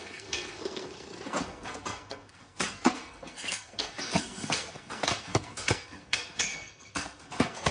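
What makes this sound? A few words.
hammer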